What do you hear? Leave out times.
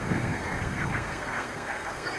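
A large flock of geese calling together, a dense chatter of many overlapping honks.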